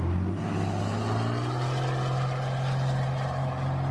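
A car engine running hard under load, its note rising over the first second and a half, then holding steady.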